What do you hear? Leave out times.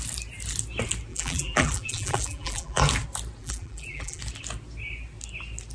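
Sporadic light clicks and knocks of tableware handled over a bowl of food.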